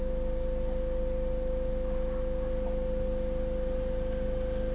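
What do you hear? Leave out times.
Fukuoka City Subway 3000A linear-motor train running through a tunnel, heard from inside the car: a steady whine over a constant low running rumble.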